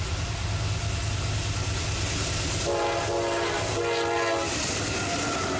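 Diesel freight locomotives running steadily as the train approaches and passes, with the lead unit's air horn sounding three blasts about two and a half seconds in, the first short and the next two longer.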